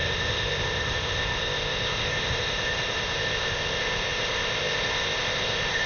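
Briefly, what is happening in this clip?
Micropolis 1325 5.25-inch full-height MFM hard drive, with a 3600 RPM spindle and rotary voice-coil head actuator, seeking continuously through a random-access benchmark. Its head seeks run together into a steady, dense mechanical buzz over the hum of the spinning platters.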